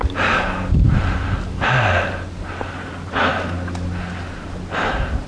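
A hiker breathing hard from the exertion of a steep climb, close to a head-mounted microphone: one noisy breath about every second and a half. There is a low thump about half a second in.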